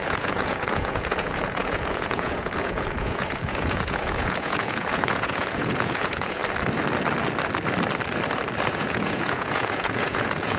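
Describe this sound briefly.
Steam locomotive working hard, its exhaust heard as a steady rushing noise without separate beats.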